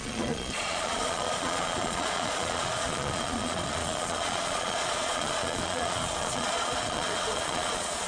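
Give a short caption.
Canadian National 89, a 2-6-0 steam locomotive standing still.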